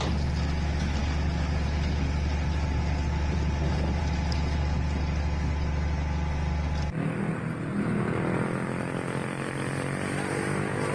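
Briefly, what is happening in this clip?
Heavy diesel truck engines running while tipping loads.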